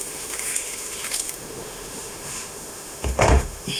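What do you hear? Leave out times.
Water being poured into a pan of cooking chilli ingredients.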